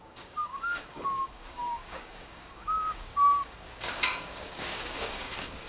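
A short whistled tune of six high, clear notes in two groups, the first group slightly bending in pitch, followed about four seconds in by a rustling noise.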